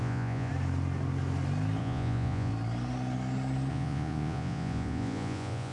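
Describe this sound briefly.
Boat engine running on the water, a steady low hum over a wash of water and wind noise.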